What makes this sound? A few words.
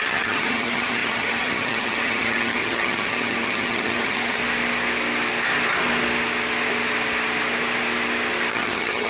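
metal frame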